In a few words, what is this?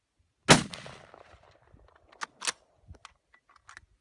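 rifle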